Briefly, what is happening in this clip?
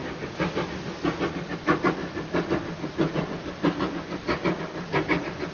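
Steam locomotive working a train, its exhaust beating in a steady, rapid rhythm over a continuous hiss of steam.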